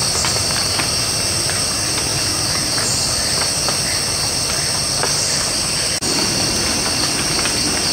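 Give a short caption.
Forest insects keep up a steady, high-pitched chirring chorus, with scattered faint clicks.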